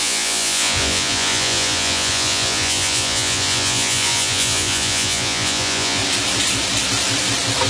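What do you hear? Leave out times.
Coin-minting machinery running: a steady mechanical drone with a fast low rattle and hum under a wide hiss, changing character at cuts between machines.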